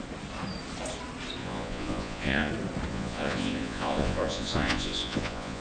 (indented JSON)
{
  "title": "neoscenes: before Memorial",
  "date": "2012-01-21 13:50:00",
  "description": "Memorial for Garrison Roots",
  "latitude": "40.01",
  "longitude": "-105.27",
  "altitude": "1646",
  "timezone": "America/Denver"
}